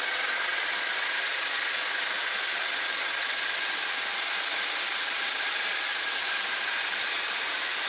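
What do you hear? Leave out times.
Engine of a biomass-gasifier generator set running steadily, loud and close, with its exhaust coming through a loose muffler held by hand against the outlet.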